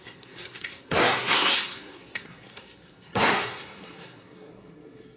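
Vudoo bolt-action .22 LR rimfire rifle firing two sharp shots about two seconds apart; the first trails on for most of a second. Fainter clicks come before and between the shots.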